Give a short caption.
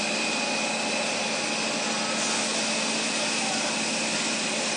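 High-speed stretch film production line running.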